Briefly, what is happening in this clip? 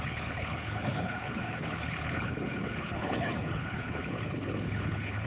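Mahindra Arjun 555 tractor's 50 hp diesel engine running steadily under heavy load while it hauls a fully loaded soil trolley.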